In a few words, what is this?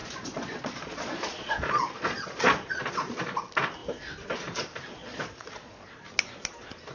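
puppy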